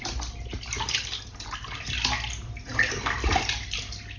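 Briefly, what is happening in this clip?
Bathwater splashing and sloshing in a plastic basin as a hand scoops and swishes it, in small irregular splashes.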